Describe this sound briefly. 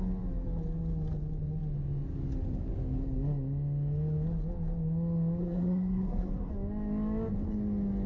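Toyota MR-S's swapped-in 2ZZ-GE 1.8-litre four-cylinder engine heard from inside the cabin under hard track driving.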